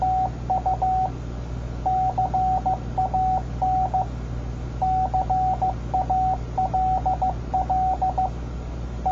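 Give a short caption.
Morse code (CW) sent as a single steady beep tone, keyed in quick dots and dashes.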